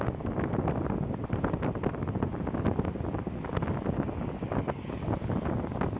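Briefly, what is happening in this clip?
Wind buffeting the microphone: a loud, steady rumble with frequent crackles.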